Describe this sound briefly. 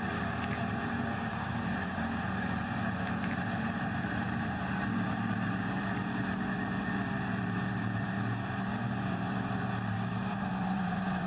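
John Deere 7750i forage harvester and a New Holland tractor running steadily under load while the harvester chops grass into the tractor's silage trailer, a continuous loud machine drone.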